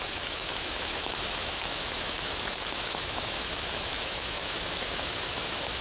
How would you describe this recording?
Rain is falling in the woods. It's a soft ambiance, even if this rain is quite boring for us.